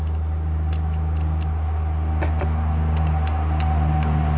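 A steady low hum from an unseen machine, with a few light clicks as hands handle the motor's cable clamps and terminals.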